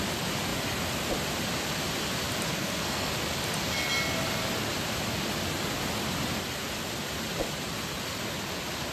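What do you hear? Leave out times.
Floodwater rushing over a stepped river weir: a loud, steady roar of water.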